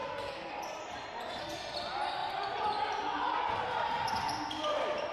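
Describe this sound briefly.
Live gym sound at a basketball game.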